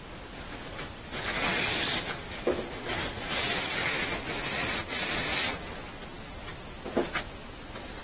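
Rustling and crinkling of a thin white packaging sleeve as an EPP foam model-plane wing is slid out of it, in several bursts between about one and a half and five and a half seconds in, with a few light taps.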